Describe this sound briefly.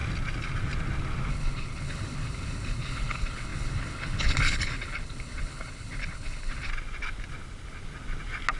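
Mountain bike riding over a dirt trail.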